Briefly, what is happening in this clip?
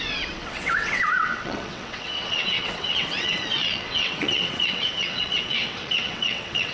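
Birds chirping and trilling: repeated short arched chirps and fast rapid trills.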